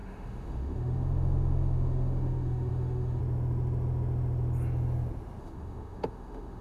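Mitsubishi Mirage G4's 1.2-litre three-cylinder engine idling with the CVT selector in L, circulating freshly changed CVT fluid. About half a second in, a louder steady low hum sets in and cuts off abruptly a few seconds later. A few sharp clicks come near the end.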